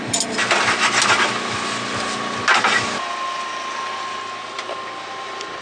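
Kitchen scissors snipping fresh herbs, a quick run of sharp snips followed by one loud clack just before two and a half seconds in. After that comes a quieter stretch with a steady hum while noodles are stirred in a pot of hot water.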